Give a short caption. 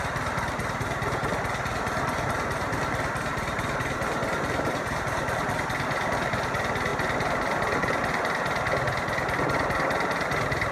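Ride-on miniature railway train running along its track: a steady mechanical rattle and drone, with a thin high whine held throughout.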